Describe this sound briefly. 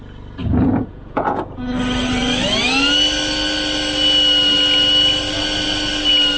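Electric fishing reel's motor winding in line.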